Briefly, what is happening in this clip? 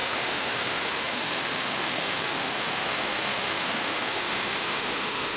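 Garrett GTCP85 gas-turbine APU running steadily: an even rushing roar with a faint thin high whine above it. It is driving its alternator with a bank of light bulbs as the load.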